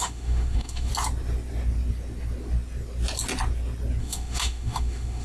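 Computer mouse clicking: several short, sharp clicks scattered irregularly, with a quick run of three a little past the middle, over a faint low hum.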